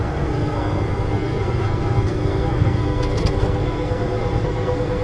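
Steady hum and low rumble of a tractor-ride car running along its guided track, its pitch holding constant.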